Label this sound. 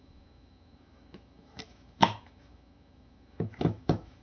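slime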